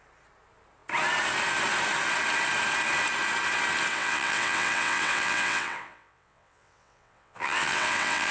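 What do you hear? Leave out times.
Electric food processor motor grinding boiled beef and chana dal into a thick paste, run in pulses.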